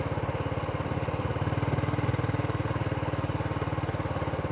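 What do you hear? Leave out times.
Small motorcycle engine running steadily while riding along a dirt track.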